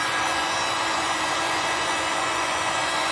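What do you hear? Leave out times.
Electric heat gun running steadily, its fan blowing air with a constant whine over the rush of air, heating a flattened PVC pipe rib to soften it for bending.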